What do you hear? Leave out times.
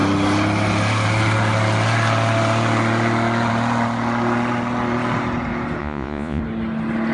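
Ford Dexta tractor with a swapped-in Chevrolet V6 engine at full throttle.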